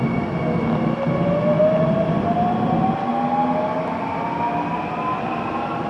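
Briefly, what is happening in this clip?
Seoul Line 3 subway train pulling away from a station, heard from inside the car: the traction motor whine rises steadily in pitch as the train accelerates, over a continuous low rumble.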